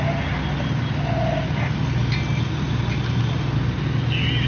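Fire engine's diesel engine running steadily as a low drone while pumping water to a charged hose line.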